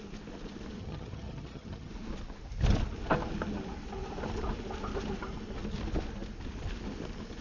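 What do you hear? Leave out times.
Mountain bike rolling along a dirt forest trail.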